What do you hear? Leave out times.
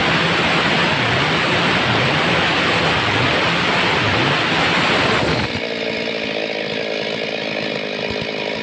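Stihl MS382 two-stroke chainsaw at full throttle, ripping lengthwise down a timber beam with the chain cutting steadily.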